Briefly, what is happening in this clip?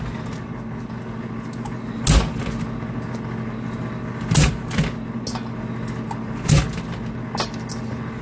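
Hand-operated push-through vegetable chopper dicing bell pepper: the pusher head is slammed down through the metal grid blade, each stroke giving a sharp clack.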